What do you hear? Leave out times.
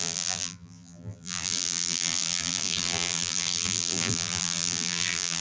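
Kitchen tap running into a stainless steel sink while a whole raw chicken is rinsed and rubbed by hand in a bowl.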